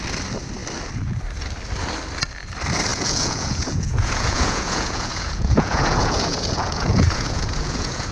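Skis carving down a groomed run: edges scraping and hissing on hard-packed snow, swelling with each turn about every second and a half, over a loud rumble of wind buffeting the microphone.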